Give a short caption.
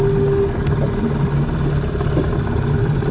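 Mariner 10-horsepower outboard motor on a small skiff running steadily at an even speed, with no revving.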